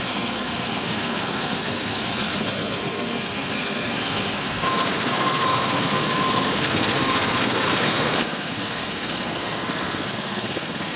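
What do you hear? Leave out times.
A running engine, heard as a steady noise.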